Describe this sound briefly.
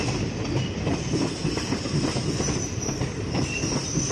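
WDM-3A diesel locomotive sounding its horn as it passes at speed.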